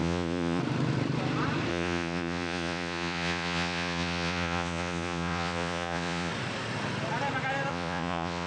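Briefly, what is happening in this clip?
Street traffic.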